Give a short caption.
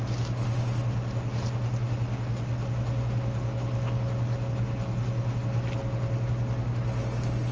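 Steady low machine hum of laboratory equipment.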